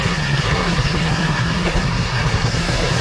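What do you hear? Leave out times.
Rail motorcar (speeder) engine running steadily as the car travels along the track, its wheels rolling on the rails.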